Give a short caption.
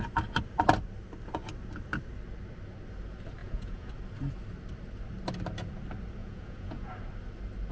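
Plastic interior trim around a Honda City GM6's gear shifter being pried and worked loose by hand.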